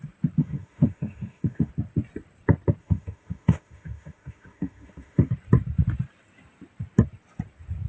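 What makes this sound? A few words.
monkey footsteps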